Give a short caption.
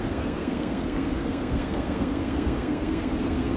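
Stormy ambience: steady rain over a low, continuous rumble of thunder.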